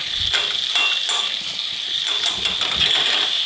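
Bacon and leeks frying in a pan with a steady sizzle, with scattered short scrapes and taps as garlic is scraped off a metal rasp grater into the pan.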